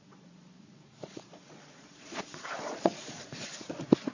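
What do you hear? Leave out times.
Handling noise from a phone being moved about and set down on a desk.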